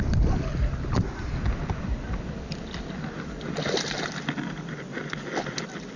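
A small bass flopping and splashing in the shallows at the bank, the biggest splash about four seconds in. A few sharp knocks near the start.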